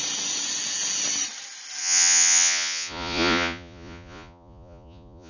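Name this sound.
angle grinder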